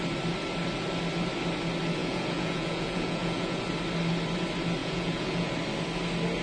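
Steady background hum and hiss with a faint high, even whine, like a running fan or electrical equipment; no distinct events.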